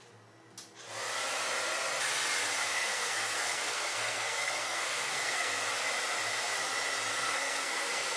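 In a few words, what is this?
hair dryer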